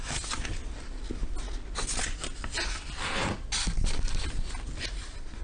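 Pages of a large illustrated art book being turned one after another, the paper swishing and rustling, loudest about four seconds in.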